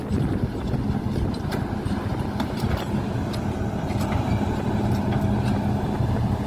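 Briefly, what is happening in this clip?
An engine running steadily at an even speed.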